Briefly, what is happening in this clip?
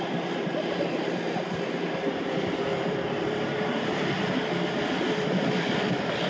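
Polaris XP 900 side-by-side engines running as they drift across a wet dirt lot.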